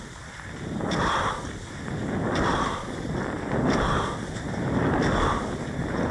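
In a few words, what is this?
skis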